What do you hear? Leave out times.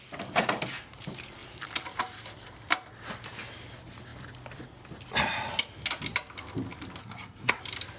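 Metal hand tool clicking and clinking on an alternator's mounting bolts as they are cranked in to pull the alternator forward into belt alignment. The clicks come irregularly.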